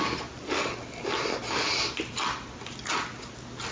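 A mouthful of crispy roasted wasabi soybeans being chewed close to the microphone, with irregular crunches roughly every half second.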